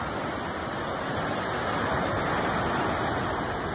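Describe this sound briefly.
Small sea waves breaking and washing up over sand and rocks.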